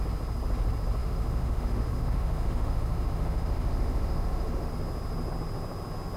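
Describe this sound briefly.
Robinson R66 helicopter's turbine engine and rotor heard from inside the cabin on final approach to a helipad.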